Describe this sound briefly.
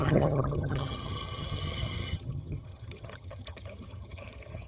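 Scuba diver breathing underwater through a regulator.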